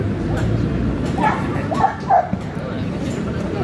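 A dog giving three short barks near the middle, the last two close together and the loudest, over background chatter.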